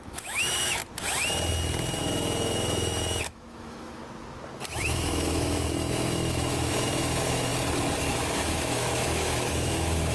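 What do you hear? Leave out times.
Cordless drill with a 7/8-inch bit boring through a plastic siding mounting block into the house wall. A few short trigger blips.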